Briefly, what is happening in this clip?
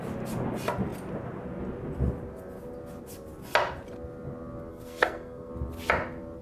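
Wide-bladed kitchen knife cutting raw pumpkin on a wooden cutting board.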